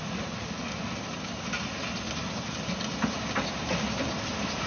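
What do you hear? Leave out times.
Narrow-gauge steam locomotive built by Hartmann in 1919 drawing its wooden carriages in slowly, with steam hissing and wheels clicking on the rails.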